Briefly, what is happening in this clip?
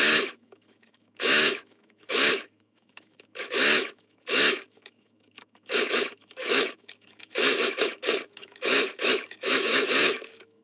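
Domestic sewing machine stitching a seam in a dozen or so short spurts, the motor speeding up and slowing down with each press of the foot pedal.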